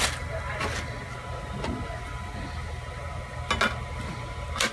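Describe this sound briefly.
Magnetic build plate and its spring-steel sheet being handled, knocking and clicking against each other.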